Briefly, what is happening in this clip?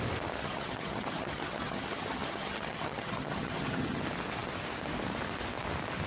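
Heavy rain in an intense downpour, drumming on a pop-up canopy's fabric roof as a dense steady hiss.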